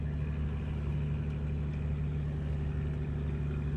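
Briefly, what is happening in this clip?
A fishing boat's engine running steadily: a deep, even hum that holds at one pitch.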